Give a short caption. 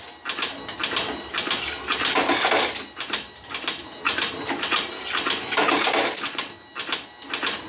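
Homemade automatic revolver-cylinder cigarette-making machine running, filling filter cigarettes with moist kretek tobacco.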